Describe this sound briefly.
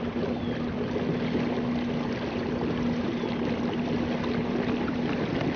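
Electric trolling motor of an Old Town AutoPilot kayak running with a steady hum, water rushing along the hull as it moves.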